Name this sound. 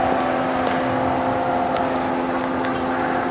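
hum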